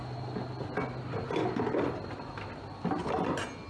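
Metal clattering and knocking against an aluminium cooking pot as the wire rack holding the baked bread is handled for lifting out, in two bunches of knocks about 1.3 and 3 seconds in. A low hum fades about a second in.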